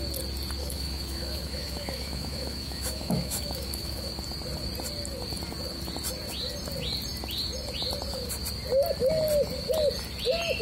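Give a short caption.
Outdoor birdsong ambience: small birds give short falling chirps over a steady high insect trill.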